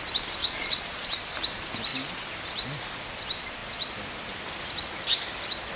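A bird calling over and over: short, high chirps that each drop in pitch, coming in quick runs of several a second with brief pauses between runs.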